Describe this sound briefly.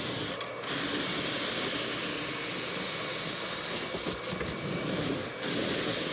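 Carpet extraction wand drawn across carpet.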